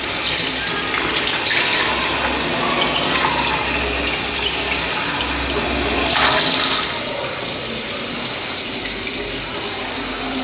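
Tap water running steadily into a sink and splashing over cupped hands, with a few small knocks and one sharp, loud hit about two-thirds of the way through.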